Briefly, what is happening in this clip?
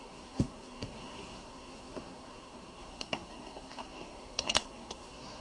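Scattered clicks and light knocks as the lid of a hard-shell camera case is closed and the case is handled, over a faint steady hum.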